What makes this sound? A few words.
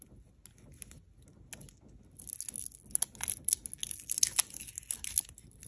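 plastic wrapper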